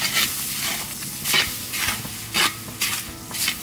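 Metal spatula scraping and stirring sugar and sugar syrup around a pan, a string of short scrapes with two louder strokes about one and a half and two and a half seconds in, over a faint sizzle.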